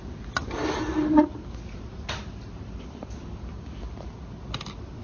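Dry-erase marker writing on a whiteboard: a tap, then a scratchy squeak about half a second in, and a few short strokes later on.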